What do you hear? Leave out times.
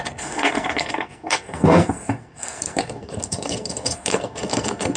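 Irregular metal clinks, clicks and scrapes of a wrench and socket turning the half-inch bolts on the cover plate of a Watts 009 reduced-pressure backflow preventer, with tool and bolts knocking against the valve body.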